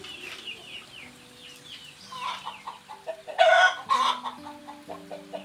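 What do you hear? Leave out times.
Chickens clucking.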